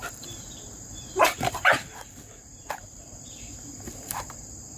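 Puppy barking twice, short and sharp about half a second apart, around one and a half seconds in, at a bristle-ended bug catcher held out at her, which she does not like.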